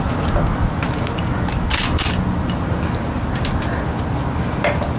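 Scattered metal clicks and clacks of a socket wrench being fitted and worked on a stubborn, tight nut on an engine bracket, with two sharper clacks close together about two seconds in.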